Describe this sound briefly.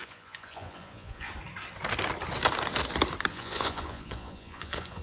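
Labrador retriever crunching potato chips.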